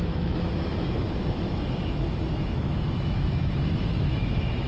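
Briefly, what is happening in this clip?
Jet airliner engines at low taxi thrust.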